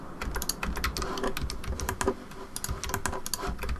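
Computer keyboard keys and mouse buttons clicking in quick, irregular taps as editing shortcuts are pressed.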